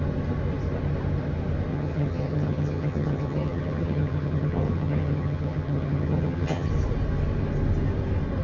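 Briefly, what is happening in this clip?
On-board running sound of a Hino Blue Ribbon City Hybrid city bus: a steady low engine and road hum.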